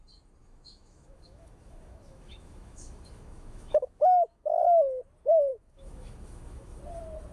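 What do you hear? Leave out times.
Male spotted dove cooing, its call to a female.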